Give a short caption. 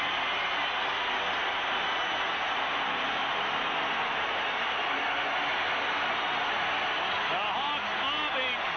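Hockey arena crowd cheering and applauding, a dense steady roar of many voices.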